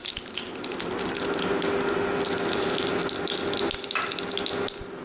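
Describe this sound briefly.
Whole spices (cumin seeds, bay leaf, black cardamom and a dried red chilli) sizzling in hot oil in an aluminium kadai, with scattered crackling pops.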